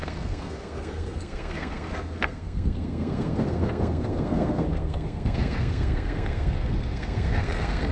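Wind buffeting the microphone over the rumble of a mountain bike descending a dry dirt and gravel trail, with tyres rolling and the bike rattling and clicking over bumps.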